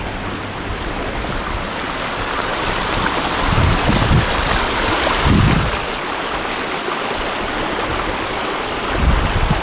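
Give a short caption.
Small mountain stream running steadily over rocks, with a few low, short thumps scattered through it.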